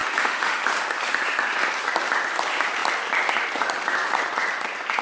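Audience applauding, many hands clapping at once; the clapping fades out near the end.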